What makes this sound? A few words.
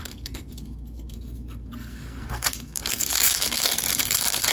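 foil wrapper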